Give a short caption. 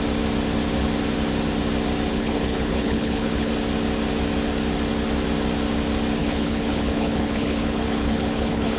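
Steady hum inside a running Toyota Camry's cabin, made of several even tones over a low rumble, with a few faint clicks as the fog light push-button switch is pressed.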